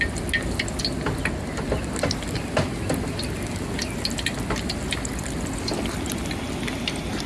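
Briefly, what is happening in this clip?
Hush puppy batter frying in hot oil: a steady sizzle with many scattered sharp pops and crackles.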